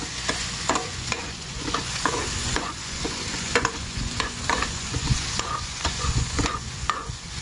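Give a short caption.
Metal spatula stirring and scraping chopped vegetables and soaked moong dal around a metal kadai, over a steady sizzle of frying.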